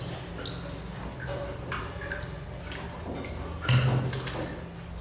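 Water dripping and splashing into a basin of bathwater from a wet baby monkey held just above it, in scattered small drops, with one louder splash about four seconds in.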